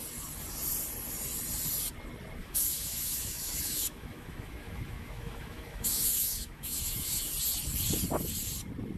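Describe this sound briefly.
Airless paint sprayer gun hissing as it sprays primer onto corrugated steel roofing. The hiss starts and stops again and again as the trigger is pulled and released.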